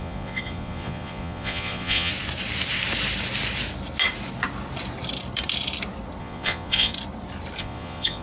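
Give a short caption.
Small metal parts and tools of an Abu Garcia Ambassadeur 1500C baitcasting reel clinking and tapping in irregular light clicks as the reel is worked on by hand.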